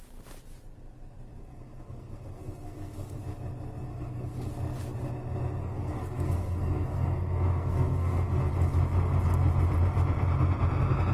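A low, steady rumble that swells gradually louder for about twelve seconds, then cuts off abruptly near the end.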